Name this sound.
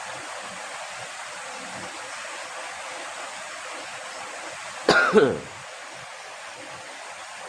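cough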